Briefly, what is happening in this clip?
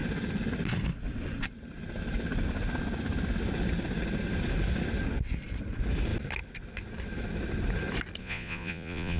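Rustling of jacket fabric and gear rubbing against a body-worn camera as the wearer moves about in deep snow, with several sharp knocks of handling.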